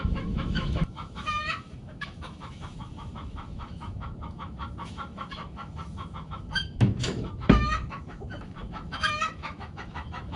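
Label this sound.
rooster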